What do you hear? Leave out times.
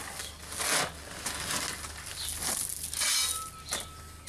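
Pickaxe and spade digging into gravelly, stony ground.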